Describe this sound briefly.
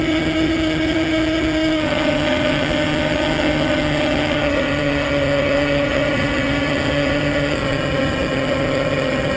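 Electric motor and propeller of a Skywalker 1880 FPV plane, heard from its onboard camera: a steady high whine at full throttle in flight.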